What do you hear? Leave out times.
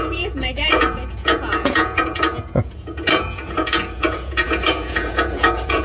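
Adjustable wrench clicking, clinking and scraping against metal as it is fitted onto an exhaust oxygen sensor under a car: an irregular string of sharp metallic clicks, some briefly ringing.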